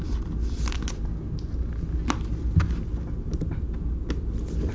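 2021 Panini Score football trading cards being flipped through by hand: faint, irregular light flicks and slides as cards are moved one by one, about six in a few seconds.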